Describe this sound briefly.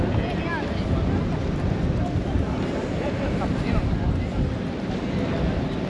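Wind buffeting the microphone with a steady low rumble, over the background chatter of people in an open area.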